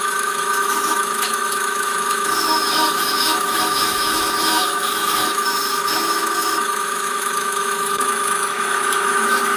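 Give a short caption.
Electric wood lathe running with a steady whine while a turning tool cuts the inside of a spinning wooden bowl, giving a continuous scraping hiss of shavings being peeled off, with a few brief louder scrapes.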